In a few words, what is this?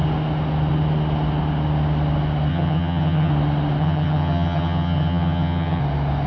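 engine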